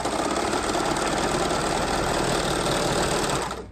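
Singer serger (overlock machine) running at speed with a rapid, even stitching chatter as it overlocks the raw edge of fleece fabric, then stopping abruptly shortly before the end.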